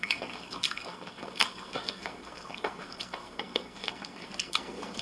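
People eating burgers and fried onion rings: scattered soft clicks of chewing and lip-smacking, with light taps of food and fingers on ceramic plates.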